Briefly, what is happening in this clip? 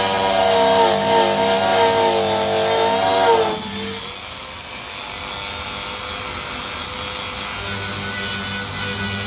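Dremel rotary tool with a cutting disc cutting through the acrylic canopy of a Van's RV-8, a high-pitched whine.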